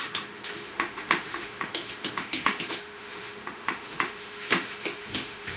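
A utensil stirring creamed butter and sugar in a glass bowl, clinking irregularly against the glass two to four times a second.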